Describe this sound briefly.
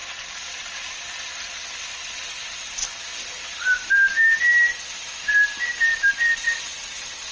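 Kitchen faucet running into a bowl, a faint steady hiss of water.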